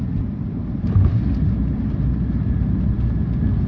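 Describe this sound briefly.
Cabin noise of a Boeing 737-800 with CFM56-7B engines landing, heard from a seat over the wing: a steady low roar of engines and airflow.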